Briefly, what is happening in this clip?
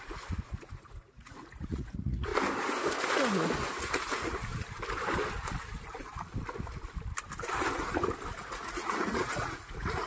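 Water splashing and sloshing.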